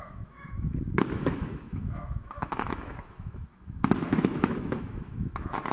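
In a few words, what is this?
fireworks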